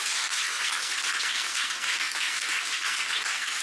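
A crowd applauding, a dense patter of many hands clapping at a steady level.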